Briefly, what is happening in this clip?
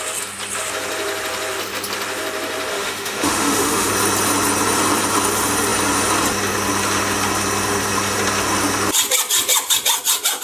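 Hafco AL250G metal lathe running while a carbide-insert tool turns down the outside of a steel bar, with the steady motor and spindle noise under the cut.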